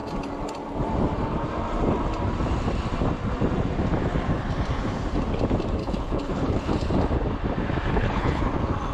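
Wind buffeting the microphone on a moving bike, with the rush of the ride underneath. It gets louder about a second in as the bike picks up speed, then stays steady.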